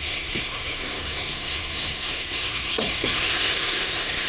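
Potatoes and masala sizzling in an aluminium pressure cooker, with a steel ladle knocking against the pot twice, sharply about three seconds in. Near the end water is poured into the hot masala.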